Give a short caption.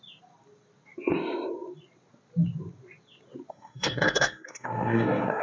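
A man eating makes loud throat and breath noises.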